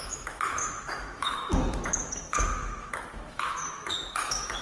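Table tennis rally: the ball clicking sharply off the bats and the table in quick succession, about three or four hits a second, ringing briefly in a large hall. A couple of low thumps come in around the middle.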